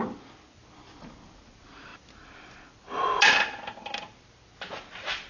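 A small metal part drops from a battery cable terminal: a sharp metallic clink with a brief ring about three seconds in, then a few lighter clinks as it comes to rest in the battery tray.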